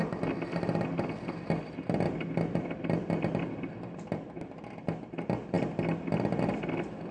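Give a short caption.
Fireworks from a nearby rooftop.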